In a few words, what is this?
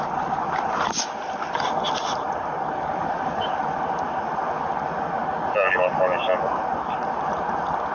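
voice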